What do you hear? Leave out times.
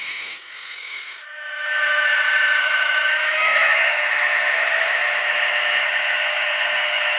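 Woodland Mills sawmill band-blade sharpener grinding the teeth of a band blade with its electric grinding wheel, tooth by tooth, running a bit slow on the sawmill's small battery. A steady grinding whine.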